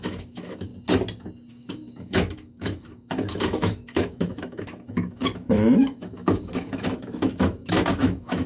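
A sheet-metal pinball ramp being dry-fitted by hand onto the playfield: irregular clinks, taps and scrapes of metal against metal.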